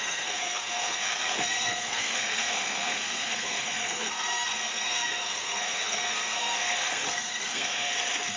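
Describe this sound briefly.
Sawmill band saw running steadily while its blade rips a log lengthwise into slabs: a constant high whine over a dense hiss.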